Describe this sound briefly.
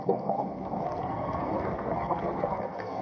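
Scuba regulator breathing heard underwater.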